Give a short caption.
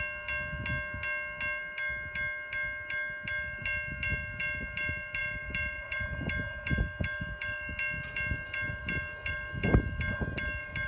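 Level crossing warning bell starting up suddenly and ringing in a steady, even repeating pattern, the crossing activated for an approaching train.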